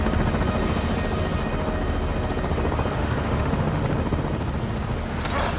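Steady helicopter rotor and engine noise mixed with storm wind and rain while a rescue swimmer and survivor hang on the hoist cable. A short burst of noise comes near the end.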